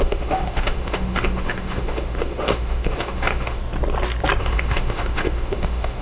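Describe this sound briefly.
Close-miked chewing of a mouthful of food: a dense run of small wet clicks and smacks.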